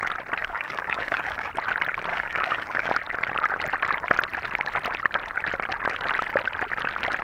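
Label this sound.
water bubbling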